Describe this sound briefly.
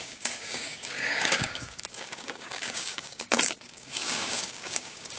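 Plastic shopping bag and plastic packaging crinkling and rustling as hands rummage through them, with a few sharp clicks.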